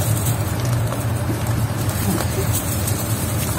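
Puppies shuffling in straw, with faint rustles and small clicks over a steady low hum. Near the end one puppy gives a short whine that falls in pitch.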